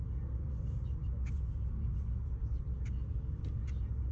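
Steady low rumble of wind buffeting the microphone, with a few faint short ticks.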